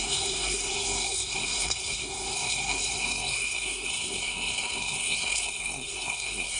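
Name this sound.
ultrasonic cleaner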